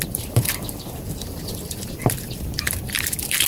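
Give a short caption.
Large kitchen knife slicing through sticky nian gao on a wooden chopping board: a few sharp knocks of the blade.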